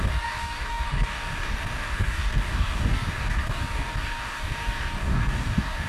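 Wind buffeting the microphone over the road noise of a 2018 Can-Am Spyder three-wheeler cruising at road speed, with a thin steady whine underneath.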